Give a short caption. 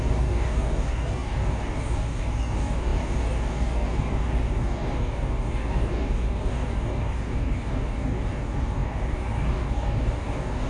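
Steady engine and road noise heard from inside a moving vehicle: a constant low rumble under an even hiss.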